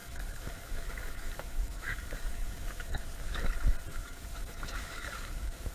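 A hooked striped bass thrashing at the surface beside the rocks as it is landed by hand, sending up short bursts of splashing water several times, over a steady low rumble.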